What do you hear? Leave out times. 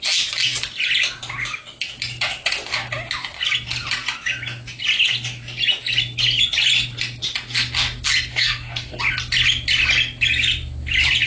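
Pet budgerigars (parakeets) chattering and warbling without a break, a dense stream of quick chirps, squawks and clicks, over a steady low hum.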